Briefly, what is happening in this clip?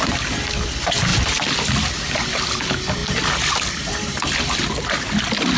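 Open-air noise aboard a small fishing boat at sea, with water and wind against the hull. Scattered short knocks and clicks come at irregular times as the rod and reel are handled during the retrieve.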